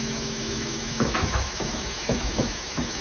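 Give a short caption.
Diced onion, carrot and celery sautéing in oil in a stainless steel skillet over high heat: a steady sizzle with scattered small pops and crackles.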